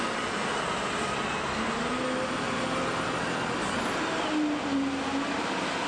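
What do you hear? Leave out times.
Cat 972M wheel loader's diesel engine running.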